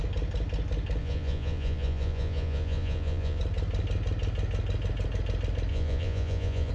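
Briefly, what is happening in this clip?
A few light knocks of metal tools.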